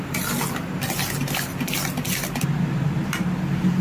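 Metal spatula scraping and clicking against a steel kadai of thick mawa-and-sugar mixture, in irregular strokes over a steady low hum.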